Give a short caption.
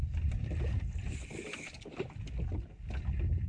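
Wind buffeting the microphone in a heavy low rumble.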